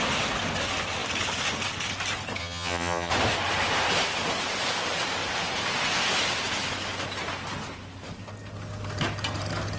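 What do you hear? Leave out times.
Hydraulic demolition excavator pulling down old half-timbered buildings: crashing and splintering of collapsing timber, brick and rubble in loud swells, over a steady engine hum.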